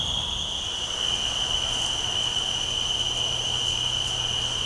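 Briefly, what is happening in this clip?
Crickets trilling steadily at night in one high, even tone.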